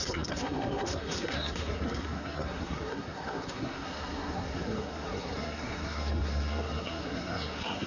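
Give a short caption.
Excavator and dump truck diesel engines running with a steady low rumble.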